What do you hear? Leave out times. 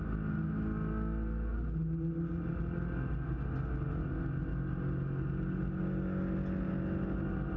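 1.6-litre race car engine heard from inside the cabin, running hard on track at fairly steady high revs.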